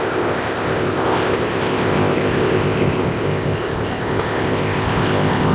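Steady road-traffic rumble, a continuous noise that swells a little toward the end.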